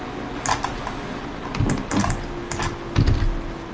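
Several scattered keystrokes on a computer keyboard, short clicks with pauses between them, as Blender shortcut keys are pressed.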